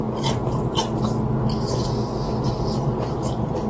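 A person biting into and chewing crispy breaded fried food, with a few faint crisp crunches about half a second and a second in, and again near the end. A steady low hum runs underneath.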